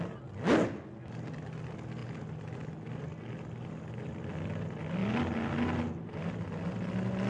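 Car engine running with a sharp rising rev about half a second in, then a steady run whose pitch climbs again around four and a half seconds in and near the end.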